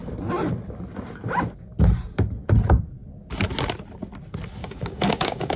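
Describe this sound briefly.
Backpack zipper being drawn open in several short runs, with a couple of thuds and scraping as a textbook is taken out and set on the desk.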